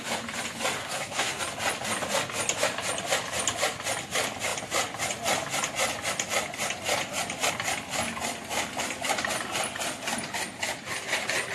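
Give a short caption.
Bull-powered gear toka machine running: its metal gearing and drive clatter in a quick, even rattle.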